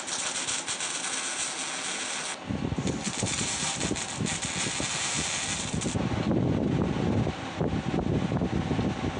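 Wire-feed welder crackling and spitting as a bracket is welded onto a steel truck frame. A finer hiss for the first couple of seconds gives way to a coarser, louder crackle, with a short break about seven and a half seconds in.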